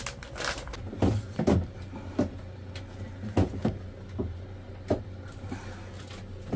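Plastic bag rustling and a handful of sharp knocks as a bag of dry composting medium is shaken out into a composting toilet, the loudest knocks about a second in and again a little past the middle.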